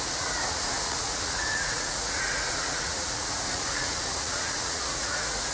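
Steady rushing background noise, with a few faint short calls about two, four and five seconds in.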